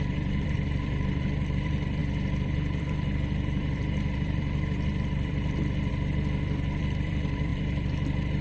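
Boat motor running steadily: an even low hum with no change in level.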